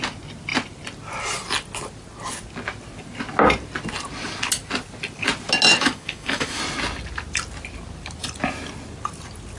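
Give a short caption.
A person chewing and crunching a mouthful of stir-fried green peppers and minced meat close to the microphone.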